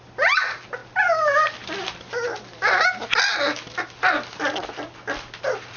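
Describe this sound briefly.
A litter of young puppies whining and yelping, many short falling cries one after another.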